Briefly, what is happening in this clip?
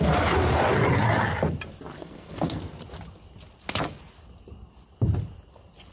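Paddling a kevlar canoe.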